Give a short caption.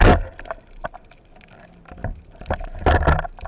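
Underwater sound around a rubber-band speargun: soft irregular knocks and rustles.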